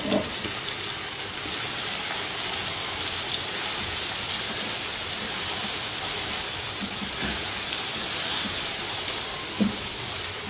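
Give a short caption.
Onion, tomato and garlic sizzling steadily in hot oil in a non-stick frying pan as freshly added ground spices are stirred through with a silicone spatula, the spatula giving a few light knocks against the pan.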